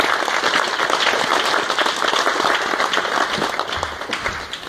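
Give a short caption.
Audience applauding.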